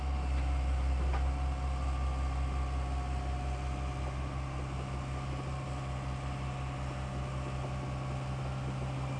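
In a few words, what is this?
excavator engine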